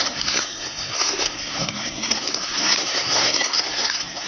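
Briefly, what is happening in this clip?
Pet rat gnawing and crunching a hard pretzel: a quick, irregular run of small crisp cracks and clicks.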